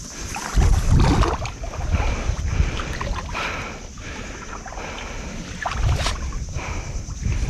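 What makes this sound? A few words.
water splashing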